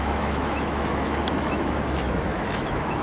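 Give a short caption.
A flock of flamingos calling continuously with a goose-like honking and gabbling chatter.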